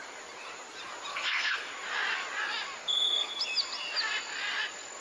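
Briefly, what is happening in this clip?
Birds chirping and calling: a scatter of short chirps, trills and whistled notes, some gliding in pitch, over a steady outdoor hiss.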